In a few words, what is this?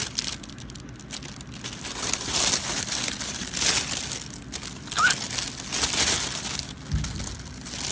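plastic bag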